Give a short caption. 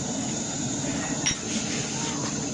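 A wooden spatula stirring rose petals in a pot, with a few light knocks.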